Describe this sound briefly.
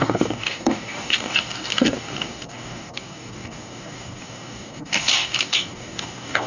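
Plastic clicks and clacks of a LEGO brick blowback pistol's mechanism being worked.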